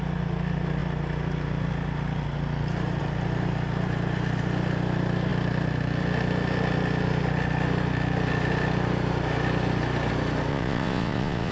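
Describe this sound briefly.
REDVERG RD-SB60/950BS-E snowblower's Briggs & Stratton engine running steadily while the machine clears snow, its auger and impeller throwing snow out of the chute.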